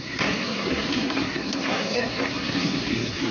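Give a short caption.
Mountain bike rolling fast down a dirt trail: steady tyre and wind noise, with a few sharp knocks and rattles as the bike hits bumps and roots.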